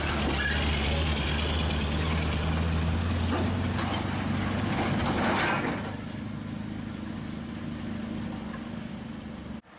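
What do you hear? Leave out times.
Scania R580 heavy-haul truck's V8 diesel engine running hard under load, hauling a lowboy trailer with an excavator.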